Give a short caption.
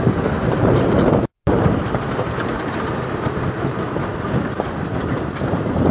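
Open safari vehicle driving along a rough dirt track: a steady engine and road rumble with scattered knocks and rattles from the bodywork.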